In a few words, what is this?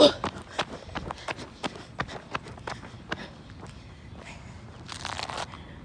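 footsteps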